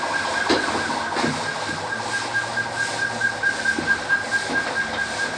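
A steady, faint high-pitched whine runs throughout, with a few light taps early and then soft, regular rubbing strokes of a sponge wiping a blackboard in the second half.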